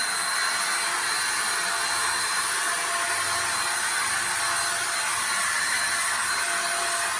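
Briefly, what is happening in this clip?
Ingco electric paint spray gun running steadily while spraying paint, a steady motor whine over a loud hiss of air.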